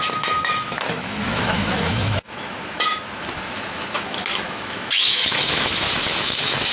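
Chipping hammer tapping a fresh steel pipe weld, a few sharp ringing metal strikes that knock off the slag. About four and a half seconds in, an angle grinder starts grinding the weld with a steady high whine.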